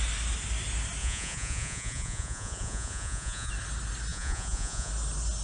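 Outdoor ambience with a steady low rumble and faint high hiss, and a few faint bird chirps, the clearest about three and a half seconds in and near the end.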